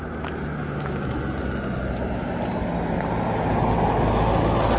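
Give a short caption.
A car, a silver SUV, driving up the road and past at close range.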